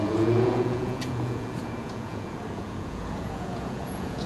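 Cello-like bowed string instrument playing low notes, with a short upward slide about half a second in, then thinning into a low, rough rumbling drone.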